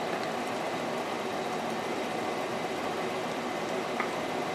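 Steady machine noise, a constant whooshing hum, from the running vacuum-forming setup, with a couple of faint light clicks.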